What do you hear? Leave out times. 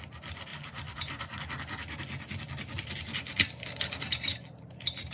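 Knife sawing through the crisp toasted crust of a bread wrap.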